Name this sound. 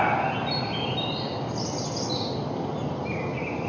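roe deer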